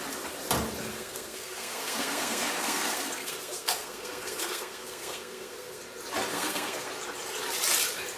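Thick sake mash (moromi) sloshing and splashing as it is scooped and poured with stainless steel pails and ladles, with a few sharp knocks spread through it.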